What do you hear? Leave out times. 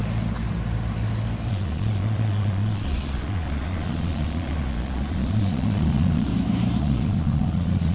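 V8 pickup truck engine running, with a low note that shifts a little in pitch as it goes.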